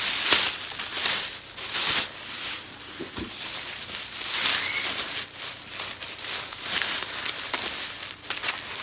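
Crinkling and rustling of paper and packaging being handled and shuffled, in irregular bursts.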